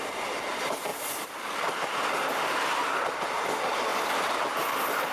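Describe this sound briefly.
Irish Rail 29000 Class diesel multiple unit approaching and passing close by. The sound builds up.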